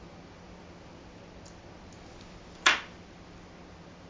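A single sharp snip of fine scissors about three seconds in, cutting the excess turkey-tail wing-case material at the head of a fly. It comes over a faint steady low hum, with a few tiny ticks just before it.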